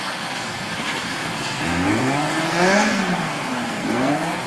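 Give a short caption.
Lightweight open sports car's four-cylinder engine revving up and down again and again as it drives, its pitch climbing and dropping repeatedly.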